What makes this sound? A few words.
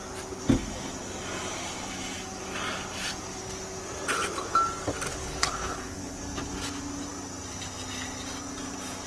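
handling noise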